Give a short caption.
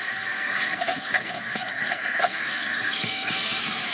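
A vacuum cleaner hose sucks dirt out of a cyclone's perforated metal shroud: a steady rushing hiss with a high motor tone and scattered clicks.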